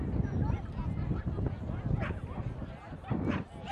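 Dogs barking in short, sharp barks: a yelp right at the start, then several barks in the second half.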